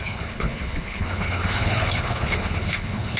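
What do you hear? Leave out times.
A motor vehicle's engine running close by in the street.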